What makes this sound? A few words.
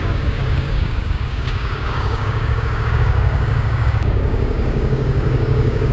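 motorcycle engine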